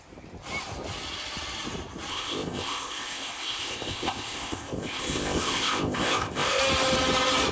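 Small truck-mounted crane's electric winch running steadily as it hoists a tyre-changing machine, growing louder toward the end.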